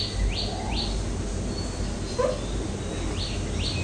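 A bird calling in a quick series of short descending chirps, about two or three a second, with a pause of about two seconds in the middle, heard faintly over a low steady hum.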